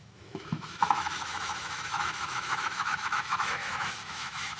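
Kitchen sponge scrubbing an aluminium pot lid with a soap polishing paste, a steady scratchy rubbing of quick short strokes that starts about a second in, working on the lid's dull grey tarnish.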